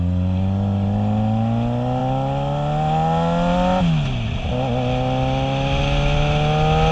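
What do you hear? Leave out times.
Motorcycle engine heard from the rider's helmet, with wind rush. It cruises steadily.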